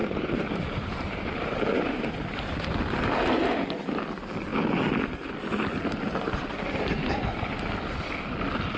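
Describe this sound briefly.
Mountain bike rolling over a snowy forest trail.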